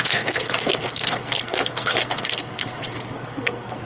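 Plastic wrap crinkling and crackling as it is handled, busiest in the first two seconds, then a few scattered crackles with a near-quiet stretch near the end.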